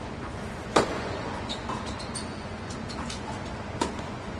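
Tennis balls struck by rackets in a doubles rally on a hard court: a sharp hit about a second in is the loudest, with another about four seconds in and one right at the start. Fainter ball bounces and brief high squeaks come between the hits.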